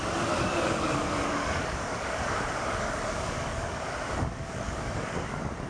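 Amtrak train, an electric locomotive hauling ribbed stainless-steel coaches, passing the platform at speed: a steady rumble of wheels on rail and rushing air, loudest about half a second in and easing off near the end. Wind buffets the microphone throughout.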